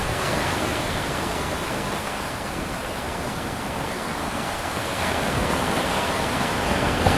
Sands lookout point under a waning crescent moon. The waves were around three feet with regular sets.